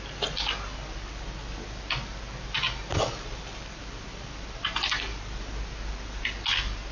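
Scattered clicks of a computer keyboard and mouse, single and small groups of clicks a second or two apart, the sharpest one about three seconds in.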